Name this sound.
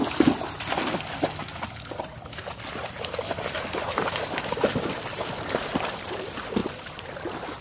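splashing water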